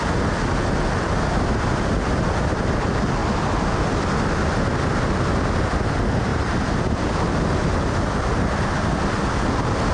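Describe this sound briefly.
Motorcycle cruising at a steady highway speed: a loud, even rush of wind on the microphone, with a steady engine hum and tyre noise underneath.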